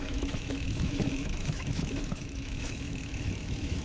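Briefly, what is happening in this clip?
Specialized Camber 29er mountain bike riding over grass and sandy singletrack: a continuous rolling rumble from the tyres, with scattered clicks and rattles from the bike.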